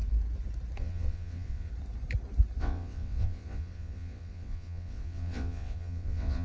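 Meat, shrimp and vegetables sizzling over a hot charcoal fire on a grill, with scattered pops and crackles. A steady low rumble runs underneath.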